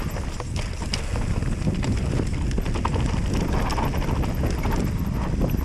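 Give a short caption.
Enduro mountain bike rolling fast down a rough dirt trail: tyres crunching over dry dirt and stones, with frame, chain and suspension rattling in quick knocks over the bumps on top of a steady low rumble.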